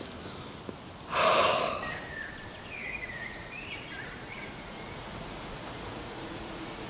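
A loud sniff close to the microphone, about one and a half seconds in, lasting under a second: a person breathing in the smell of smoked salmon on a cedar plank. Faint bird chirps and quiet forest ambience follow.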